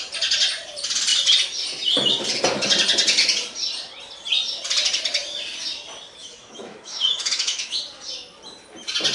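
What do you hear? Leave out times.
House sparrows chirping: a dense run of quick, high chirps, loud and near-continuous.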